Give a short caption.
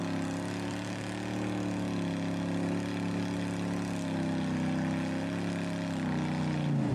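Jeep engine revving hard as it spins its tyres in deep mud, stuck and throwing mud without getting free.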